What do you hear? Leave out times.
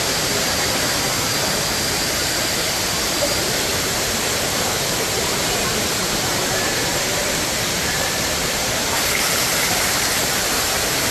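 Steady rush of splashing water from a fountain in the display. Faint voices of visitors mix in.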